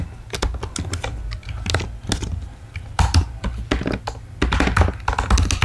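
Typing on a computer keyboard: rapid keystrokes in short runs, with a denser, louder flurry in the second half.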